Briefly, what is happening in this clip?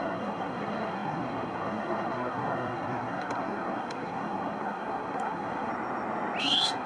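Steady outdoor background rumble, like far-off traffic, with a few faint ticks.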